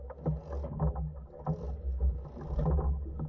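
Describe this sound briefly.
A sportfishing boat's engine running steadily with a low drone.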